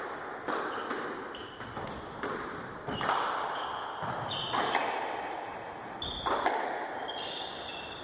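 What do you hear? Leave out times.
Squash rally.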